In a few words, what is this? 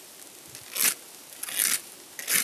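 fire starter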